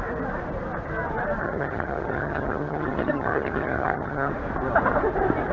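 Crowd of people talking at once, a steady babble of many overlapping voices with no single voice clear.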